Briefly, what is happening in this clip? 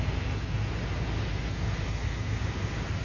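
Helicopter in flight heard from inside the cabin: a steady, loud low drone from the rotor and engine under a constant rush of noise.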